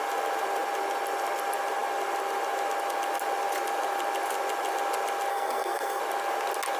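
Steady background hum with a faint high tone running through it, and one sharp click about six and a half seconds in from the ratchet and socket working loose the oil filter housing cap.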